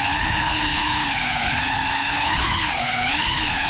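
Cinelog 35 cinewhoop FPV drone's motors and propellers whining, the pitch wavering with the throttle, with a quick surge up and a dip a little past halfway.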